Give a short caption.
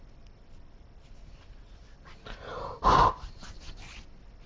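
Two faint clicks.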